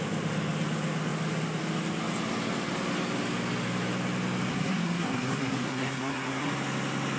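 A vehicle's engine running steadily, heard from inside the cab, as it drives through floodwater that washes along its sides. The engine note shifts a little about three seconds in.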